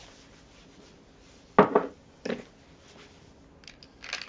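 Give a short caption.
Small plastic supplement bottles handled and set down on a wooden tabletop among snack packets. A few short knocks.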